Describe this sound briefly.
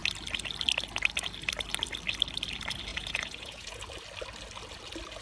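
Granite garden fountain.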